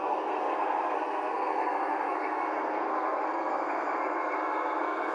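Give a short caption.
An LGB large-scale model of a red DB class 251 diesel locomotive running close by, hauling a train of tank wagons: a steady, even mechanical running sound.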